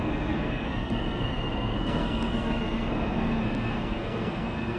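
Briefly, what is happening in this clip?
New York City subway trains running through an underground station, led by an R160 F train pulling out: a continuous rumble of wheels on rails and motor hum.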